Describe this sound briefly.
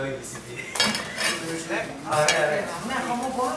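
Metal kitchenware clinking and knocking: a metal ladle, bowl and plates tapped against each other and the counter while cooked lamb-head meat is handled. There are several sharp clinks among looser clatter.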